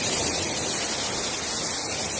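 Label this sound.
sea waves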